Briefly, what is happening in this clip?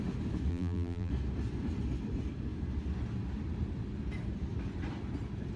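Freight train tank cars rolling past: a steady low rumble of steel wheels on the rails with clickety-clack, and a few brief high wheel squeals.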